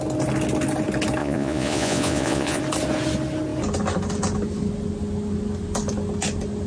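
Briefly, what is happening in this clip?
Typing on a MacBook laptop keyboard: faint, irregular key clicks over a low steady hum.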